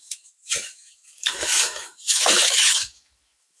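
Strips of dot-matrix printer tear-off paper rustling as they are picked up and handled, in three short bursts.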